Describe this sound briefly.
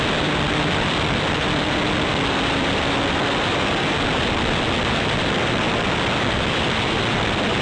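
Model airplane glow engine and air rushing over the onboard microphone, loud and overdriven.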